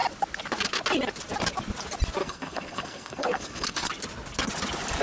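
Wire-mesh strainer baskets and chopsticks clinking and scraping against the rim of a large metal stock pot of thick curry: a run of sharp metallic clicks. Short bird-like calls are heard in the background.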